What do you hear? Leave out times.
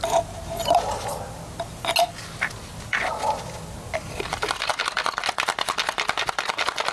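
Plastic cups, a bottle and its cap being handled during chemical silvering.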